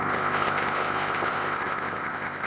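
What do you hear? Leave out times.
Honda VFR800 VTEC's V4 engine running as the motorcycle rides along, heard from a bike-mounted camera as a steady drone with a high hum.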